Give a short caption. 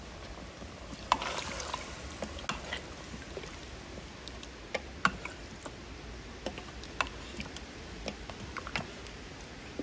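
Wooden spatula stirring a watery beef stew in a stainless steel Instant Pot inner pot: irregular light knocks of wood on the metal, with liquid sloshing.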